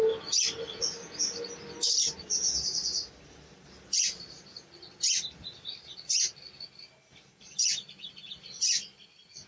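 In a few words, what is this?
sunbird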